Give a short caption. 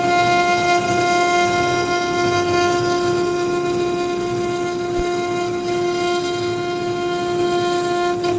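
CNC router spindle running steadily at high speed, a constant whine with overtones, as its small cutter carves a wooden cylinder turned on the rotary axis, with a hiss of cutting under it.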